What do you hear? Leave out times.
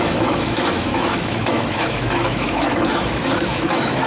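Long-handled metal spatula scraping and knocking against a steel karahi while chicken pieces are stirred, ending in a quick run of sharp taps on the pan.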